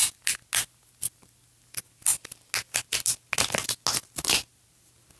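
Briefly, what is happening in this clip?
Small plastic foil toy packet being crinkled and torn open.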